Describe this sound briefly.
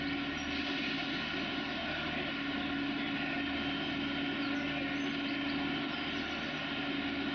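Irish Rail 29000 Class diesel multiple unit idling while standing at the platform.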